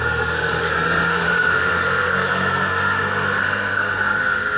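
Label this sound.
engine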